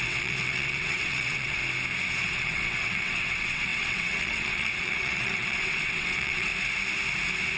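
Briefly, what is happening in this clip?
Cessna 182 light aircraft in flight.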